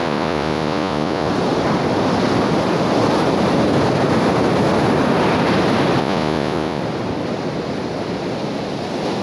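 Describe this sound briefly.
Ocean surf breaking and washing up a sandy beach.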